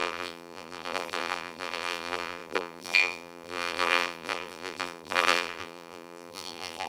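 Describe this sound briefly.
Ice cubes being put into a small cocktail shaker, clattering and clinking in a long run of bursts.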